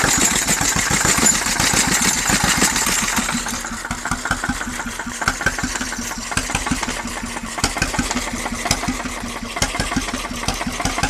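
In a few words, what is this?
hot bulb engine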